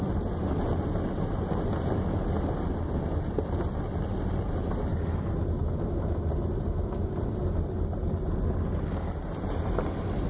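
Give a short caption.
Steady wind rush and road noise in a moving car.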